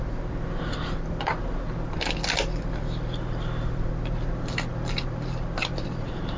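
Round tarot cards being shuffled by hand: soft rustling and clicking of card edges, with sharper clicks about one and a half and two and a half seconds in, over a low steady hum.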